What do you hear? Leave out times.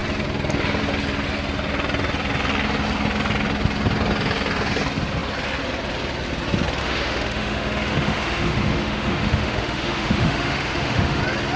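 A helicopter running steadily overhead.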